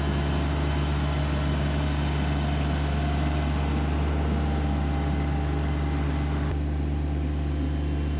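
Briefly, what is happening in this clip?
Compact tractor engine running steadily at a constant idle speed.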